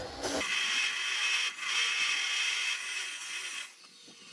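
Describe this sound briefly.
DeWalt abrasive chop saw cutting through square steel tubing: two loud grinding passes.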